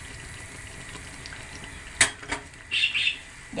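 Hot oil sizzling steadily in a frying pan as patongko (Thai fried dough sticks) fry, with a single sharp knock about two seconds in.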